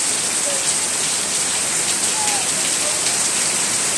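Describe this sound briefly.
Heavy rain falling steadily on grass, puddles and concrete: a continuous, even hiss.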